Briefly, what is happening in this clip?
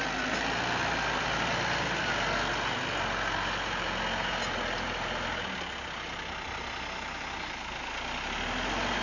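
New Holland TM120 tractor's diesel engine running while ploughing with a Kuhn MultiMaster reversible plough.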